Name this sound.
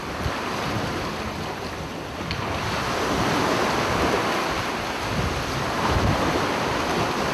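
ocean waves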